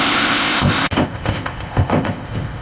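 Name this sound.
cordless drill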